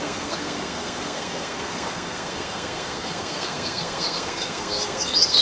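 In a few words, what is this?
songbird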